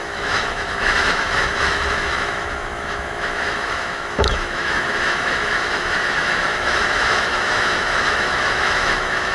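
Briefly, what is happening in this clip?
Suzuki Let's 4 moped's small four-stroke engine running under way, rising in pitch as it picks up speed.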